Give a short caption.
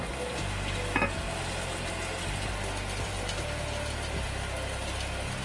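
Salmon fillets sizzling in hot oil in a cast-iron Staub braiser, a steady frying hiss.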